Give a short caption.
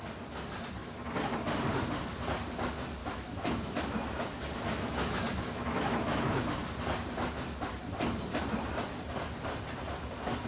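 Passenger train running, heard from inside the carriage.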